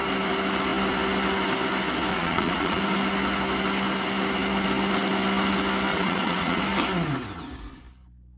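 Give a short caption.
Countertop blender running steadily while blending an herbal mixture into a liquid syrup.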